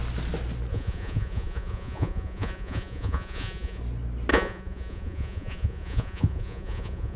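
Plastic shrink wrap being pulled off a cardboard trading-card box with a brief crinkle, then light handling clicks and one sharp knock a little before the middle, over a steady low hum.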